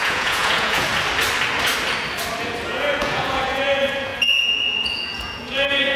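Indoor handball play: the ball bouncing on the sports-hall floor in scattered knocks, under voices calling out across the hall.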